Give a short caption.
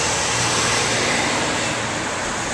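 Road traffic.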